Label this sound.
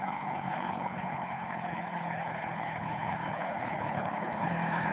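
ATV engine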